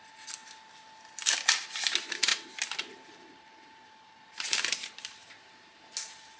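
Clear plastic protective film being peeled off a hard plastic charging case, crinkling and crackling in a few short bursts: a longer run in the first half and a shorter one about four and a half seconds in.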